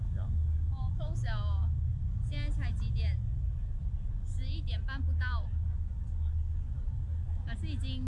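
A loud, steady low rumble of outdoor street noise, with a woman's voice in a few short remarks over it.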